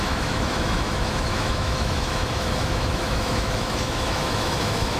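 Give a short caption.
Fendt Vario 820 TMS tractor running under load, driving a Dragone butterfly mulcher whose rotors shred tall dry cover-crop stalks. A steady, even noise, with whining tones from the drive through most of it.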